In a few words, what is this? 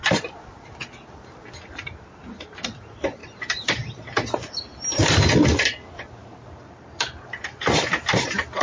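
motorcycle kick-start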